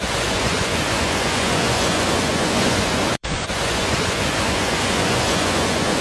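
Sudestada storm waves breaking against and over a riverside seawall, with wind: a steady rushing noise that cuts out for an instant about three and a half seconds in.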